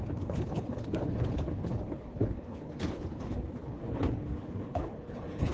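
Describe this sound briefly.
Freightliner New Way rear-loader garbage truck running, with steady hydraulic tones as its cart tippers lift and dump plastic recycling carts.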